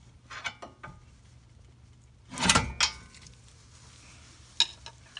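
Metal clanks from a steel pry bar working between a front lower control arm and its ball joint while prying them apart. A few light clicks come first, then a loud clank with a short ring about two and a half seconds in, and a sharp click near the end.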